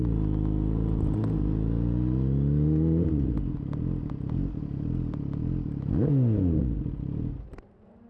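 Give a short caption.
Kawasaki Ninja H2's supercharged inline-four engine, loud from on board, revving up and easing off several times as the bike is ridden.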